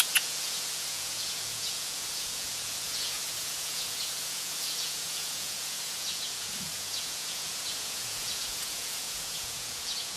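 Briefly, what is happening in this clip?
Outdoor ambience.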